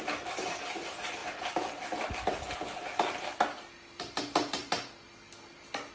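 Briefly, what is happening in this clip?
Long-handled spoon stirring drinks in plastic cups, tapping and scraping against the cup walls in quick, irregular clicks.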